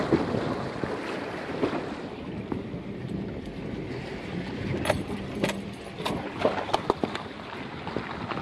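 Subaru Forester churning through a shallow creek: water splashing and rushing around the car. From about halfway on, its tyres crunch over ice and gravel as it climbs out, with a string of sharp cracks.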